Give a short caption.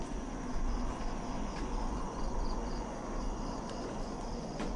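Night insects, crickets, trilling steadily at a high pitch over the footsteps and rustle of someone walking.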